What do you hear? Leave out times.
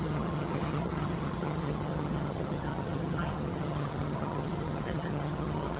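Steady low hum of a stopped BART train at the platform, with a constant drone, and faint voices in the background.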